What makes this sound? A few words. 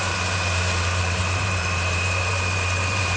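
diesel engine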